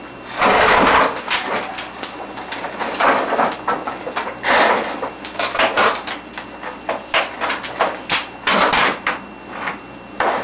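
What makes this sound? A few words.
inspection camera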